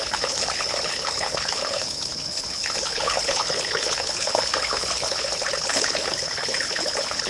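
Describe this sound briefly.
Forest ambience: a steady high-pitched insect drone over a trickling-water hiss, with a few light knocks.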